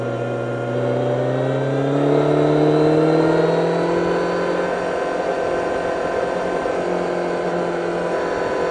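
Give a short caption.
Kawasaki 1000SX inline-four motorcycle engine under way, recorded on board.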